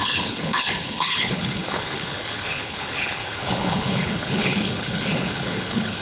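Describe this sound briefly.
Food frying and sizzling in a pan as it is stirred.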